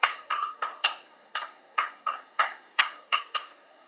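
A spatula knocking against a small bowl about a dozen times in quick, uneven succession, short ringing clinks, as chopped onion, garlic and red chilli are knocked out of the bowl into a frying pan. The knocks stop about three and a half seconds in.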